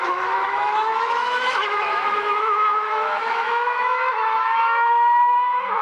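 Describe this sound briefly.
2013 McLaren Formula One car's Mercedes 2.4-litre V8 running through a slow corner.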